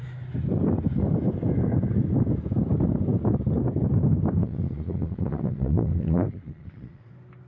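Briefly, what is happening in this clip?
Wheel loader's diesel engine running steadily.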